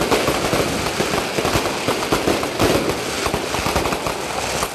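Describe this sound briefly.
Fireworks going off in rapid, unbroken succession: a dense, continuous crackle of many sharp bangs with no pauses.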